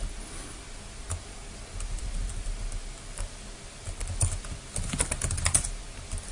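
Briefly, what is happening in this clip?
Typing on a computer keyboard: scattered single keystrokes.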